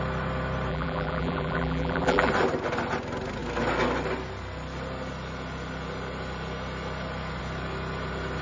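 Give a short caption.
Mini wood chipper's small gas engine running steadily.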